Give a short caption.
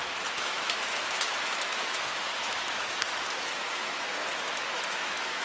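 Cloudburst: torrential rain pouring down onto tarmac and flooded ground, a steady dense hiss.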